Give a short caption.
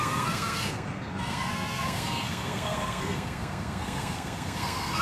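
Tiny whoop drone's small brushless motors and props whining, the pitch sweeping up and down with throttle changes over a low rumble.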